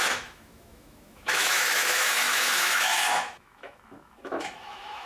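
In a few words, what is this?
power drill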